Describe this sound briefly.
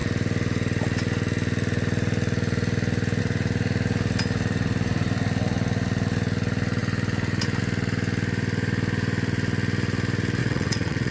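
Small engine-driven water pump (an alkon) running steadily, jetting water down the drill pipe to flush out the bore of a manually drilled well.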